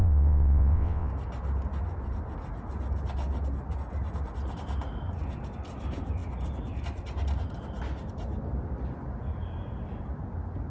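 Gloved hands working a small plastic syringe against a gel-coated fibreglass panel, its tip rubbing and scratching on the surface as gel coat is pressed into pinholes. The work comes with a run of faint fine clicks and ticks. A low rumble at the start fades within the first couple of seconds.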